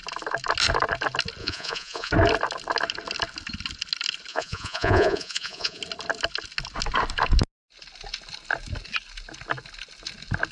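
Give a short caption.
Underwater sound picked up by a camera beneath the surface: water sloshing and gurgling against the housing.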